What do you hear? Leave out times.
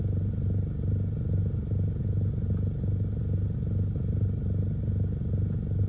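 A car's engine idling, heard from inside the parked car's cabin as a steady low hum.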